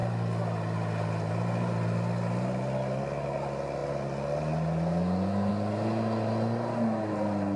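UAZ off-roader's engine pulling through deep mud and water, holding a steady note, then revving higher from about four and a half seconds in and easing off near the end.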